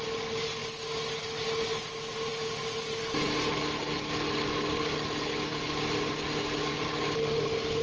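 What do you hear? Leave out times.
Electric wood lathe running with a steady hum as a rosewood bowl spins and is sanded by hand.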